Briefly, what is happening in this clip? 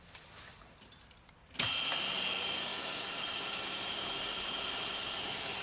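A 1989 Blue Bird bus's Cummins 5.9-litre turbo-diesel inline-six being cold-started.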